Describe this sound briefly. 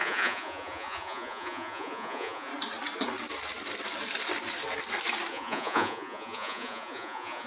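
Clear plastic wrap crinkling and crackling as it is pulled off a plastic knife sharpener, in bursts with short pauses.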